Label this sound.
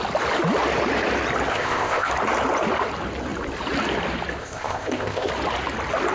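ocean waves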